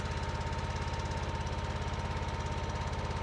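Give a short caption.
Kohler Courage 26 engine of a Craftsman garden tractor running steadily, with a constant high whine over the engine note.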